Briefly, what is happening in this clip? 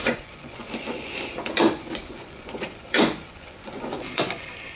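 Porsche 944 outside door handle and latch linkage clicking as the handle is worked.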